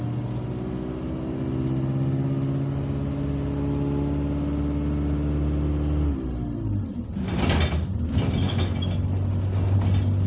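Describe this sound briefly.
Diesel engine of a single-deck ADL Enviro200 bus, heard from inside the saloon.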